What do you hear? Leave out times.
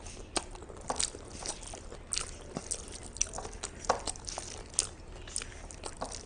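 A person chewing and eating mouthfuls of rice and curry close to the microphone, with many short wet mouth clicks and bites.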